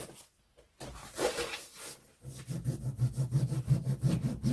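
Diamond painting canvas and its plastic cover film crinkling and rubbing against a wooden tabletop as it is unrolled off a foam roller and pressed flat by hand. It starts as a brief rustle and turns into quick, dense crackling from about halfway in.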